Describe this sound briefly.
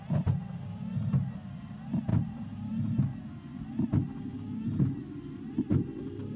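Low car-interior drone under a wavering tone.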